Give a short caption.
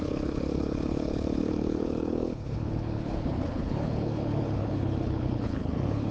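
Enduro motorcycle engine being ridden hard, its pitch climbing and falling back several times as the throttle opens and closes and the gears change, with some clatter over the rough ground.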